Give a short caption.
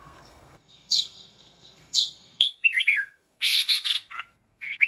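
Calls of several different bird species in quick succession, each recording cut off abruptly. It starts with a spotted dove's repeated low coos, runs through various chirps, whistles and trills, and ends with a barn swallow's busy twittering.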